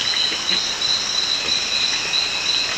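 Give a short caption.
Forest insect chorus: a steady, high-pitched drone that never lets up.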